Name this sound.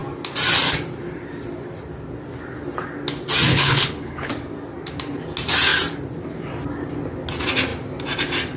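vegetable peeler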